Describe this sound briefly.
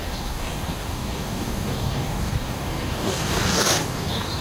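Outdoor ambience.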